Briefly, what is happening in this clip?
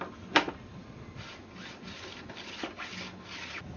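Cordless drill driving screws into wood.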